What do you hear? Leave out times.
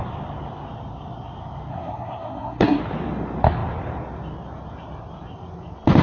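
Aerial firework shells bursting.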